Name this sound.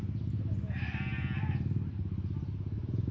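goat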